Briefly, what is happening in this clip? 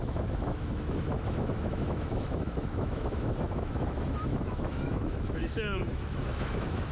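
Bass boat running at speed across a lake: wind buffeting the microphone over the rush of water past the hull.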